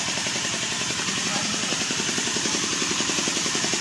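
A small engine running steadily with a rapid, even pulse, under a constant high hiss.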